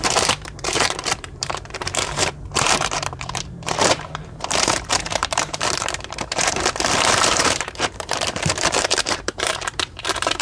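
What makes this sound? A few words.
plastic bag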